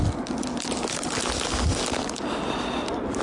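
Footsteps crunching through packed snow, with irregular crackles, rustles and a few low bumps from the phone being handled while walking.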